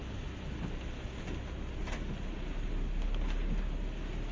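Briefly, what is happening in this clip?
Heavy typhoon rain and floodwater rushing across a street: a loud, steady rushing noise with a low rumble underneath.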